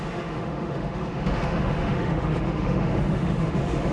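Long March 2F rocket engines' steady roar during ascent, growing louder about one and a half seconds in.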